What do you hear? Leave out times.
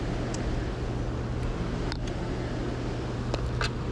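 Steady rushing rumble of water below a hydroelectric dam, with a constant low hum under it. Light clicks and taps come through now and then.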